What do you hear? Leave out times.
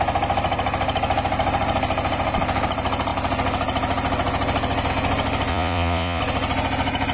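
Kirloskar 15 HP power tiller's single-cylinder diesel engine running under load with a rapid knocking beat as its rotary tines till the soil.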